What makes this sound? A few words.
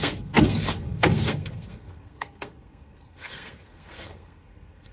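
hammer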